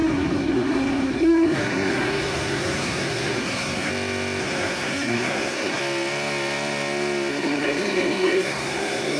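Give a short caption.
Pro Stock four-wheel-drive pulling truck's engine on open exhaust stacks, revving up as the truck launches with the sled.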